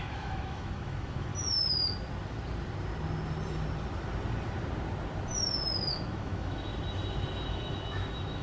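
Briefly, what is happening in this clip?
Female Oriental magpie robin calling.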